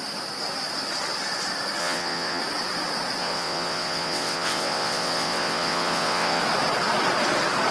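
Steady high-pitched drone of insects in the forest, with a broad rushing noise that swells louder toward the end.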